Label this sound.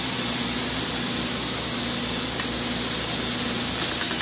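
belt sander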